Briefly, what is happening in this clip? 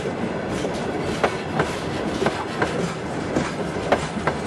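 Freight train wagons rolling past, their steel wheels clattering over the rail joints: frequent sharp clicks over a steady rumble.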